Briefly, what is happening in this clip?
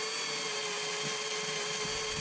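Black & Decker cordless drill boring into the head of a stripped steering-wheel bolt, widening the hole for a screw extractor.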